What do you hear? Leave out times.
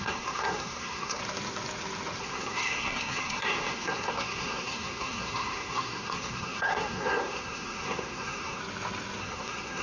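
Chicken pieces and diced onion frying in a nonstick pan with a low, steady sizzle, broken by scattered sharp clicks and taps of a utensil on the pan and dish.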